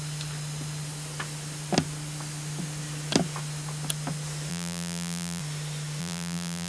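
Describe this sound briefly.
A steady low hum with a few scattered light knocks and clicks.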